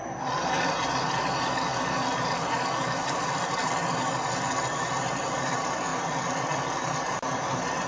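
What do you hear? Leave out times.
Metal lathe running while a boring bar cuts an internal Acme thread in a spinning brass nut.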